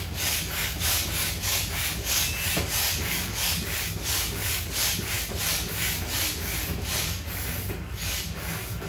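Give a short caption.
Manual air pump inflating an inflatable kayak's chamber.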